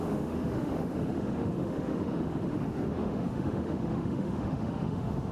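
Steady wind noise on the microphone of a paraglider's camera in flight: an even, low rush of air without pauses.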